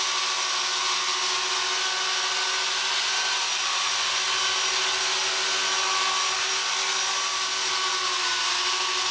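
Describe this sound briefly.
FireFox 200 electric RC helicopter spooling up.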